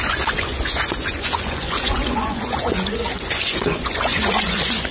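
Water splashing and dripping around a bamboo-framed hand net lifted in shallow pond water, with small fish flicking in the mesh: scattered short splashes and ticks over a light trickle. A faint wavering voice-like sound rises and falls in the background in the latter half.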